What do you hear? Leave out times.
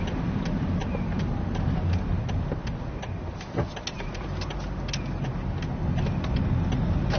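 Car engine and road noise heard from inside the cabin while driving.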